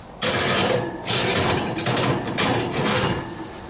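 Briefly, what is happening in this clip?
Clattering of a small cast iron skillet set down on an oven's metal wire rack, several sharp clacks and rattles of metal on metal.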